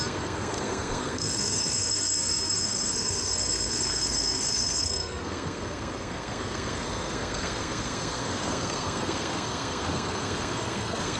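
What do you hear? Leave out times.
Steady rush of flowing stream water close to the surface.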